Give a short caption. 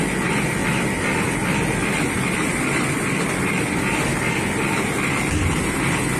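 Roll laminating machine running steadily as it presses plastic film onto printed carton sheets. Its rollers and drive make a continuous mechanical noise with a fast, even clatter and a steady high hiss.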